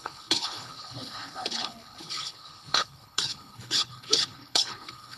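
Metal spoon stirring shredded banana heart and tuna in a stainless-steel wok, scraping and clinking against the pan in irregular strokes, with a faint sizzle underneath from the pan heating over the fire.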